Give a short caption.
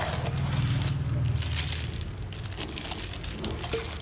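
Packaging being handled: cardboard box and plastic wrapping crinkling and rustling as the parts of a mini chopper are pulled out and unwrapped, with scattered sharp knocks and clicks as the plastic bowl and other pieces are set down on a tile floor.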